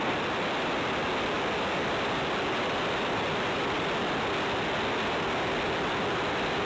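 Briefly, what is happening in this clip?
A radio-controlled Tiger Moth biplane model in flight, heard through the onboard camera's own microphone: a loud, steady rush of motor, propeller and wind that swamps the tiny mic, with a faint steady motor tone underneath.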